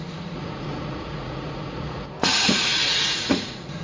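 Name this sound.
heat press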